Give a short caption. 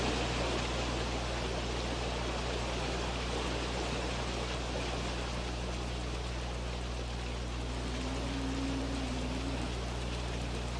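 A large herd of Nelore cattle wading through shallow floodwater: a steady rushing splash of many hooves and bodies in the water, like the roar of a waterfall, loud and long-drawn.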